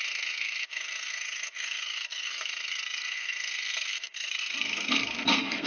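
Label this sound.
jeweler's saw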